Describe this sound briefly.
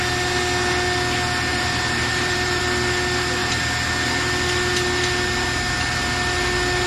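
Hydraulic four-roll plate bending machine humming steadily.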